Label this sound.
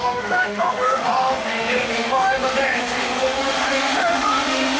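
race car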